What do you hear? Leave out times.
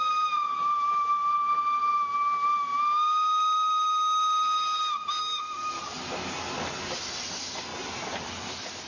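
Steam locomotive pulling a train past, with steam hissing.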